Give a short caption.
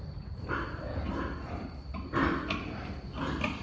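Wild boar sow grunting in short noisy bursts while farrowing.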